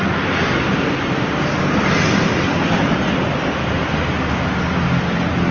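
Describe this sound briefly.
Steady rumble and hiss of road traffic, with a low engine hum underneath.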